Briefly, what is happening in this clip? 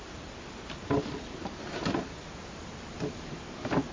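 Scattered knocks and clunks of wooden beehive boxes and lids being handled.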